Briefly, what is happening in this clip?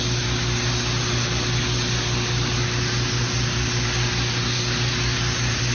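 Gravity-feed spray gun spraying clear coat on compressed air.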